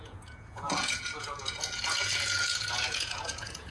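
Ice cubes rattling and clinking against glass as a glass tea server of iced tea is lifted and tipped, with light glass-on-glass knocks, about a second in until near the end.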